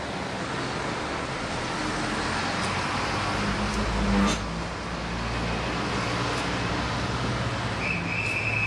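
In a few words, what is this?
train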